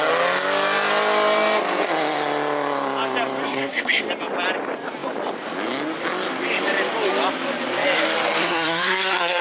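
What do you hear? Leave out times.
Several folkrace cars racing on a gravel track, their engines revving up and down as they accelerate and lift through the corners, over the noise of tyres on gravel.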